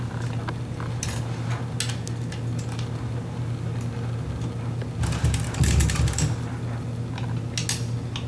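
Scattered light metallic clicks and clinks as a hand tool works the steering bolt inside a knee walker's handlebar stem, tightening it. There is one louder knock about five and a half seconds in.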